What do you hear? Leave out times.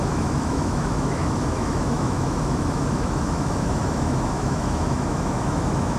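Steady engine and rushing-air noise inside a jet airliner's cabin in flight.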